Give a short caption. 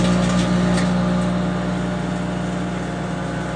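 Microwave oven running with vacuum tubes cooking inside.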